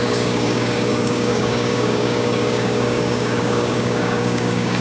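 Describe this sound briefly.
Steady electric hum of a reef aquarium's water pump, with a faint hiss of circulating water.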